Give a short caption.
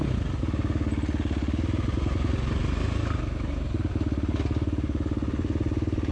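2023 KTM 350 XC-F's single-cylinder four-stroke engine running hard on the throttle as the dirt bike is ridden.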